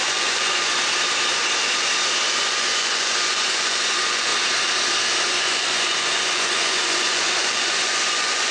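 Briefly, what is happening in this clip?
Steady machinery noise from a freighter loading at an iron ore dock: an even, unbroken hiss with a few faint steady hums in it.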